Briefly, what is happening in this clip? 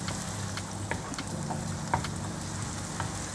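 Chopped onions frying in oil in a pan: a steady sizzle with scattered crackles and pops, while a wooden spatula stirs them around the pan.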